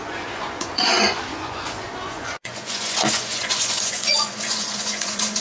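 A metal spoon clinks once against a dish about half a second in, with a short ringing after it. A couple of seconds later comes a single sharp knock, then faint soft ticks of kitchen handling.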